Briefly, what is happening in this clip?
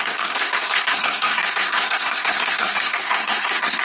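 Electric Eel drain-cleaning machine running faintly, a fast, even clatter of its motor and turning cable.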